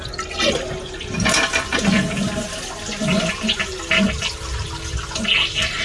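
Toilet flushing as the tank drains through its newly fitted flapper into the bowl, with rushing, gurgling and splashing water.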